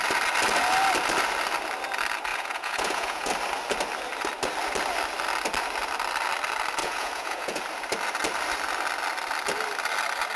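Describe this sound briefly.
Dense barrage of fireworks.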